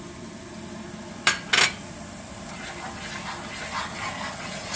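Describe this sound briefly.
Chopped onions sizzling in hot oil in a non-stick pot, stirred with a plastic slotted spoon, with a few sharp knocks of the spoon against the pot.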